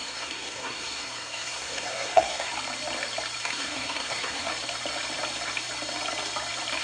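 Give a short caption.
Bathroom sink faucet running steadily into a basin already part full of water, with hands splashing and sloshing in the water in many small irregular splashes.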